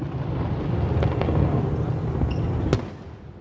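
Aerial firework shells bursting: low rolling booms and rumble, with a sharp crack about two and a half seconds in.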